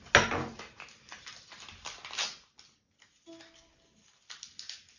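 Hands opening toy packaging: cardboard and a foil blind-bag wrapper crinkling and rustling, with a sharp snap a third of a second in and scattered clicks after.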